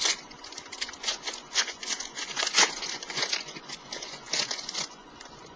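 Wrapper of a Panini football card pack being torn open and crinkled by hand: a run of sharp, irregular crackles, the loudest about two and a half seconds in.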